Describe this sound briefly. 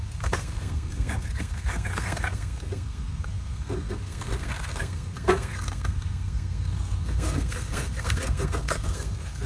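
Hand scraper scraping caked-on, stuck grass clippings off the underside of a metal mower deck in quick, irregular strokes, over a steady low rumble.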